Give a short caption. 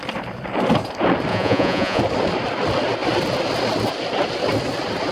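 Wind rushing over a helmet camera's microphone at racing speed, with a downhill mountain bike's tyres rumbling over dirt and rock and frequent knocks and rattles as the bike hits bumps.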